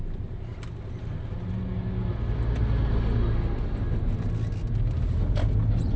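Engine and road noise of a Toyota car heard from inside the cabin while driving, a steady low rumble that grows louder about one and a half seconds in.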